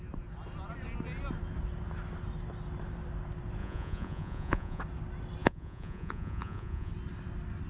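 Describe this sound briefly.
Cricket-field ambience picked up by a helmet-mounted action camera: a steady low rumble on the microphone, players calling out in the distance, and a few sharp knocks.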